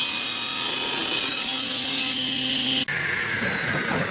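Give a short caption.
Table saw ripping wooden boards: the blade runs steadily under load with loud cutting noise.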